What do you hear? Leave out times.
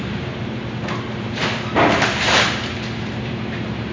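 Boxes thudding as they are set down and stacked at the back of a truck.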